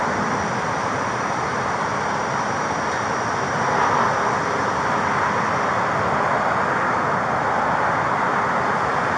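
Steady rush of outdoor traffic noise picked up by a police body-worn camera microphone, with no distinct events.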